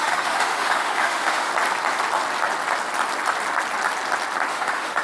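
Audience applauding: many people clapping at once in a steady patter that eases off slightly near the end.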